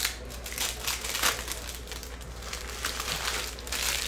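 Panini Legacy football cards being sorted by hand and dropped onto piles: an irregular run of papery rustles and flicks as the cards slide over one another, the sharpest about half a second and about a second in.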